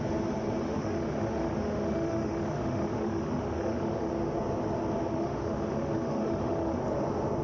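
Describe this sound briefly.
Steady cockpit noise inside an F-16 fighter in aerobatic flight: the F100 turbofan running and air rushing over the canopy.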